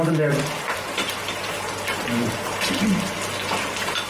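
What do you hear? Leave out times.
Mealtime sounds at a hotpot table: scattered clinks and taps of chopsticks and spoons on bowls over a steady hiss from the simmering hotpot, with brief voices.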